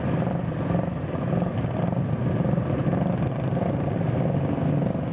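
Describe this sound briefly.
Several vintage motorcycle engines running as a string of bikes rides away at low speed, a steady low drone.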